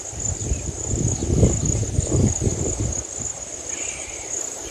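Steady high-pitched chirring of insects in the grass, running without a break. Low rumbling on the microphone about one to three seconds in.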